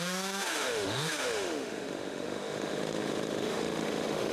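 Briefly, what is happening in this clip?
Ported Coocheer 6200 two-stroke Chinese clone chainsaw with its muffler baffle cut out, idling steadily between quick throttle blips. Each blip makes the revs climb sharply and fall back.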